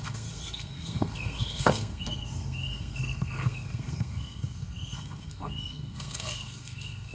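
A small bird chirping over and over in short, high, arched notes, often in quick runs of two or three. Scattered light clicks and knocks, as from a plant and its container being handled, come in between.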